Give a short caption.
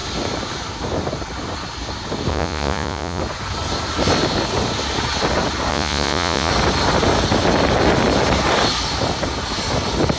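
A passenger airliner's engines passing close by.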